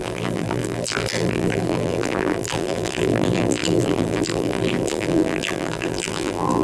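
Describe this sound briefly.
A person chewing food close to the microphone, with scattered sharp clicks and smacks of mouth sounds.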